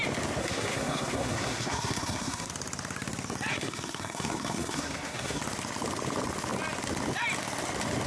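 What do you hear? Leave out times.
Several motorcycle engines running together as they follow a bullock cart at speed, with men shouting over them.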